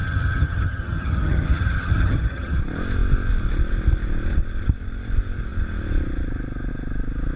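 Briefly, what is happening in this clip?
Enduro dirt bike engine heard from the rider's seat, revving up and dropping back again and again through gear changes and throttle on the dirt track. Knocks and rattles from the bike over rough ground run throughout.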